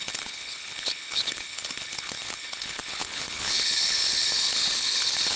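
Small plastic clicks and rattles of electrical connectors and wire-loom clips being unclipped by hand from the radiator fan shroud of a 2013–2015 Nissan Altima. A steady hiss comes in about three and a half seconds in.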